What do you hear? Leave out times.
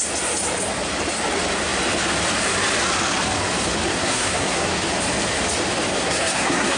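Freight locomotive's multi-chime air horn sounding a series of blasts as the train approaches.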